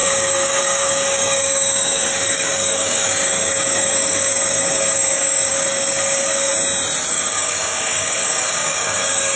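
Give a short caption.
Vacuum cleaner running steadily, its crevice tool sucking up live bed bugs and their shed skins along a wall and baseboard, with a thin whistle that comes and goes.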